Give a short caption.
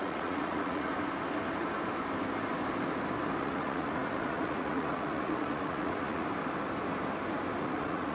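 Cabin noise inside a moving car: a steady rumble of tyres and engine with a few light clicks and knocks.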